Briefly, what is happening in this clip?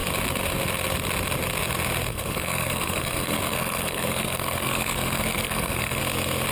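Motorcycle engine running at road speed, with wind rushing over the microphone.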